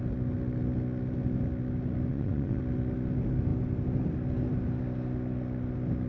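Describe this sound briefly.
Husqvarna Svartpilen 401's single-cylinder engine running under way.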